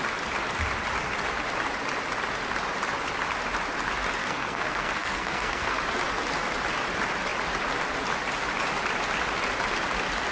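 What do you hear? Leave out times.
Audience applauding in a large concert hall.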